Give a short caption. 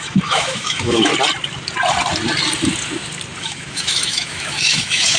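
Water splashing and dripping as a wet fishing net and fish are handled in the water beside a boat, with irregular rustles and light knocks.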